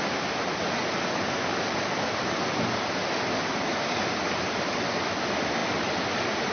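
Whitewater rapids of the Soča river rushing over rocks: a steady, even rush of water.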